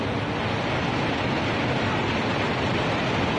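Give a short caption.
Heavy rain pouring down in a thunderstorm with wind.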